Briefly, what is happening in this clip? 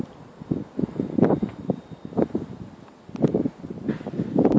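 Wind buffeting the microphone of a camera held on a moving train, in uneven gusts and thumps.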